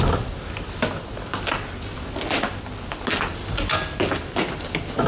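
A panelled wooden door shuts with a heavy knock, followed by irregular footsteps, light knocks and clatter of a wooden chair and crockery as someone sits down at a table.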